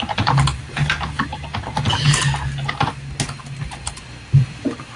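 Typing on a computer keyboard: irregular, quick key clicks.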